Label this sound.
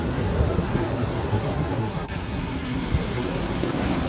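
stream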